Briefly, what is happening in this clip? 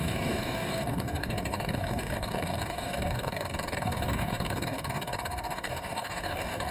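Chain-drive motorcycle riding, heard from beside the rear wheel: the engine and drivetrain run under steady road and wind noise. A whining tone climbs slowly as the bike picks up speed.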